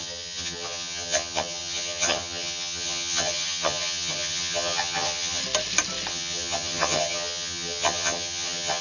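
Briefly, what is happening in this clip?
Chopped garlic, onion and tomato sizzling in hot oil in a nonstick pan, a steady hiss broken by irregular clicks and knocks of a wooden spatula stirring against the pan.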